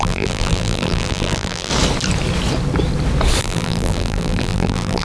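Close-miked eating sounds: chewing and breathing, with a paper napkin wiped across the mouth at the start. Several short hissy breaths or rustles and scattered small mouth clicks.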